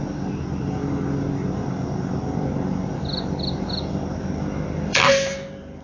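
A single shot from a PCP air rifle about five seconds in: one sharp crack that dies away quickly with a brief ringing tone.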